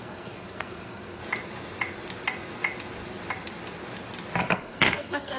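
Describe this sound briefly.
Chopped hot peppers and garlic sizzling in oil in a hot frying pan as they are pushed off a wooden cutting board with a wooden spoon.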